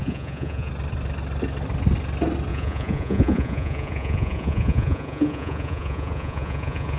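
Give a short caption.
Gravely Atlas JSV utility vehicle's engine idling steadily, with a few short thumps over it.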